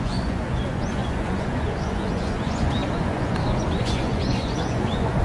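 Birds chirping, many short repeated calls, over a steady outdoor background murmur.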